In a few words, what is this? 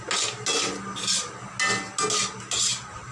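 spoon in wok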